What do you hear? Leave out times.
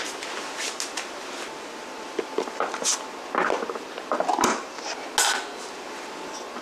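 Metal clicks and clacks from a wire egg slicer pressed through a hard-boiled egg on a stone countertop.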